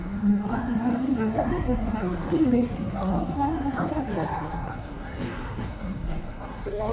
Aix-en-Provence TGV station, hall ambience from a 1st floor platform
Cabriès, France, 11 January, 08:00